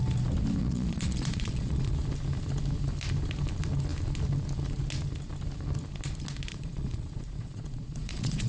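Wood fire crackling in a fireplace: scattered sharp pops and snaps over a low steady rumble.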